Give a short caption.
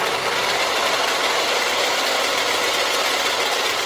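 Milling machine's spiral end mill cutting into a polyethylene block.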